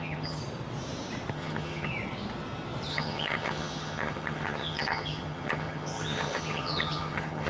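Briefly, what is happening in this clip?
Birds chirping in the background while hands handle a plastic motorcycle helmet, with scattered sharp clicks and rustles from the shell and padding.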